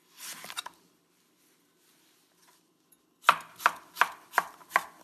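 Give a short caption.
A cleaver chopping green zucchini on a plastic cutting board.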